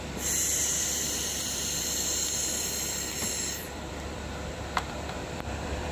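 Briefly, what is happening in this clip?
1000 W handheld laser cleaning a weld seam on metal sheet.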